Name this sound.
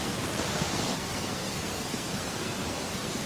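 test noise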